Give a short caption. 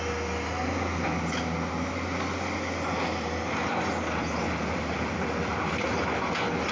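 Tata Hitachi 200 hydraulic excavator's diesel engine running steadily while its bucket digs into broken rock.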